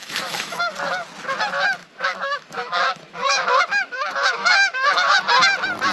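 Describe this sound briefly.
A flock of Canada geese honking in flight, many short overlapping calls coming thick and fast.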